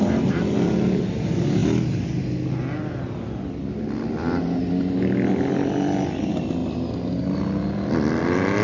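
Several racing motorcycle engines running together, their pitches rising and falling as the bikes rev and pull away. Near the end one engine revs up in a clear rising sweep.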